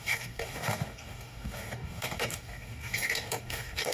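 Irregular light clicks and knocks of small hard objects being handled, about a dozen, with the louder ones in the second half.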